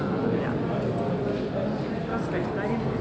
Mitte, Kassel, Deutschland - Kassel, museum Fridericanium, art audience
Inside the museum Fridericianium on the first floor during the documenta 13. The sound of the art audience in the crowded hall.
soundmap d - social ambiences, art places and topographic field recordings
Kassel, Germany, September 2012